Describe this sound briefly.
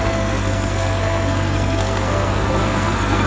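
1951 Ferguson tractor engine running steadily at idle.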